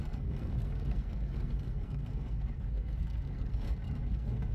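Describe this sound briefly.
Car driving along a dirt road, heard from inside the cabin: a steady low rumble of engine and road noise.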